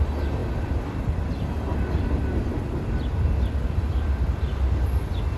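Steady low rumble of a mixed freight train rolling across a grade crossing, with a few faint short chirps scattered through it.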